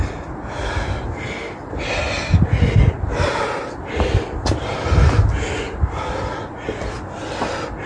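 A man breathing hard, gasping and panting with a breath about every half second. He is out of breath after an exhausting set of burpees and jump squats.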